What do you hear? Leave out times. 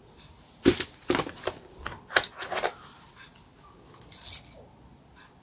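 Hands handling a phone's soft plastic case and its cardboard box packaging.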